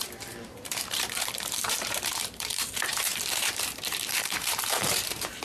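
A Panini Obsidian trading-card pack's wrapper being torn open and crinkled by hand: a rapid crackling from about a second in, with a few sharper snaps.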